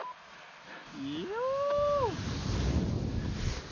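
A person's long hooting 'whooo' call, about a second in, that rises, holds and falls over about a second. After it comes a steady rush of low noise on the microphone.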